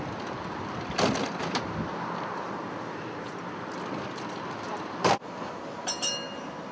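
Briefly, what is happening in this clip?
Steady hum of trams standing at a stop.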